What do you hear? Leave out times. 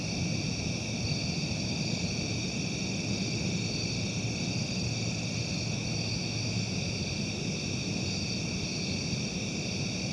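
Steady chorus of night insects, a constant high shrilling with a faint even pulse, over a low steady rumble.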